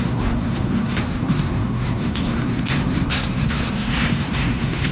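Knife cutting through crisp, flaky baked puff pastry: faint crackling and crunching as the layers break, with a few louder crackles about a second in and around three seconds in.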